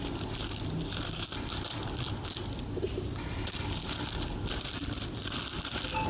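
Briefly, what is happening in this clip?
Parcel packaging crinkling and rustling in the hands as it is pulled at and fails to open.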